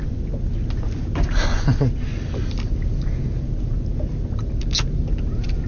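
Steady low rumble of wind buffeting the microphone out on open water, with a short breathy sound about a second in and a single sharp click about four and a half seconds in.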